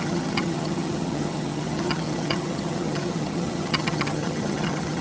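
Scattered light clicks and taps in small irregular clusters over a steady low hum: handling noise from a handheld camera being moved about.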